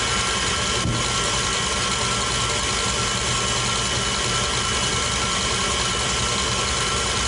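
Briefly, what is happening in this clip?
Electric mixer running steadily at high speed (setting 7), whipping Swiss meringue toward stiff peaks, with a steady hum and whine.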